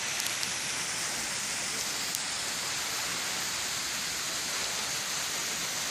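Steady, even rushing noise with no distinct events: outdoor ambience.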